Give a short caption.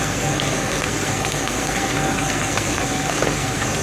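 Forest ambience: a steady hiss under a steady high-pitched drone, with a few scattered light ticks.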